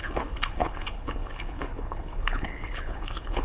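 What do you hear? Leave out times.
Close-miked chewing: a person eating rice and curry, with wet, irregular mouth clicks, smacks and light crunching through the whole stretch.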